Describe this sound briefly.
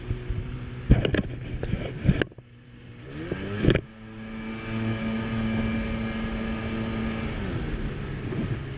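Jet ski engine running at speed with a steady pitched hum and rushing spray.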